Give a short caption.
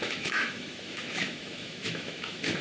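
Homemade glue slime being pressed and pulled with the fingertips.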